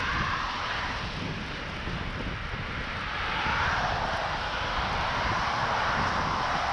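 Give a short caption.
Wind rumbling on a bike-mounted action camera's microphone while riding, with cars passing on the road alongside.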